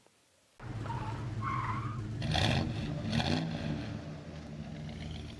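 Car engine revving hard with a short tire squeal, starting suddenly about half a second in after near silence; its pitch swings up and down, with two sharp accents near the middle.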